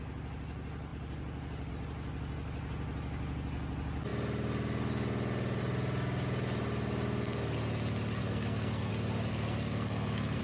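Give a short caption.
Steady hum of workshop machinery.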